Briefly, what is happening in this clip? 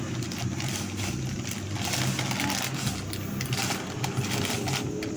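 Scattered light clicks and rustling from a plastic bag of dry cat food being handled and kittens eating the kibble off a hard floor, over a steady low hum.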